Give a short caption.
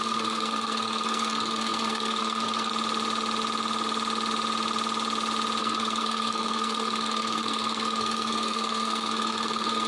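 8mm film projector running: a steady motor and fan hum with several constant tones, unchanging throughout.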